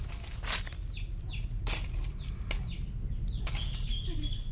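Dry fallen leaves crunching and rustling in several short bursts as a kitten pounces and paws at a small snake in the leaf litter. Faint bird chirps sound between the crunches.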